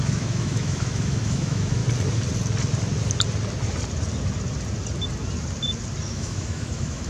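Steady low outdoor rumble with a faint hiss. There is a single sharp click about three and a half seconds in and two short high chirps a second or two later.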